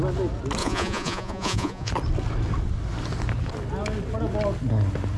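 Indistinct voices talking, with a few sharp knocks and clicks around the middle and a steady low rumble underneath.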